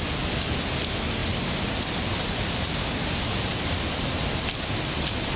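Steady, dense rush of water noise, unbroken, with a few faint clicks on top.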